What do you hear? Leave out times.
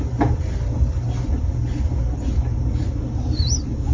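Fingertips pressing and sliding over iPad screen glass.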